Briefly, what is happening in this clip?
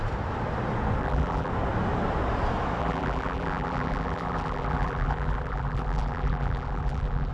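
Road traffic on a city avenue heard from a moving bicycle, with a steady low wind rumble on the microphone.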